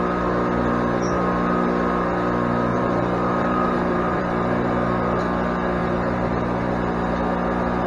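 Steady electric motor hum, a stack of even tones that does not change.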